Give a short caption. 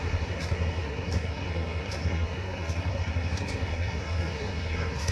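Diesel-electric locomotive, an SRT GE CM22-7i, pulling a passenger train out slowly.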